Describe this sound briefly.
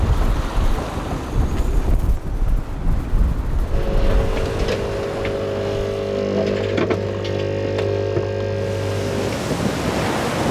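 Wind and waves rushing past a sailing yacht.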